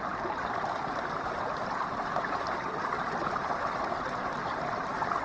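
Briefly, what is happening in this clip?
Small creek flowing steadily, water spilling over a low rock ledge into a shallow pool with a constant gurgling rush.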